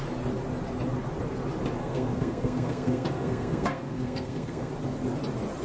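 Potato peeling machine running: a steady mechanical hum from its drive and spiral auger, with a few light knocks scattered through.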